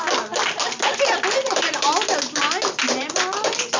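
Audience of children and adults applauding: many irregular hand claps with voices chattering over them.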